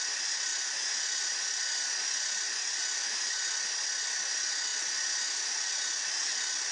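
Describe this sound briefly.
Electric drill spinning a hone on a long rod inside a small model steam engine cylinder bore, running with a steady high whine.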